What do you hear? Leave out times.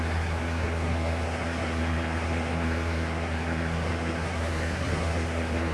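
Light touring aircraft's piston engine and propeller heard from inside the cabin: a steady, low drone in flight.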